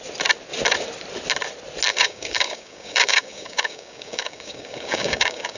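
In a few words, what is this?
footsteps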